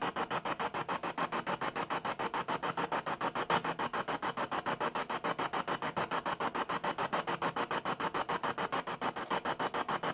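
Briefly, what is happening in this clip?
Spirit box sweeping through radio stations.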